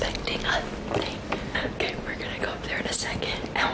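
A woman whispering close to the microphone, in short breathy phrases.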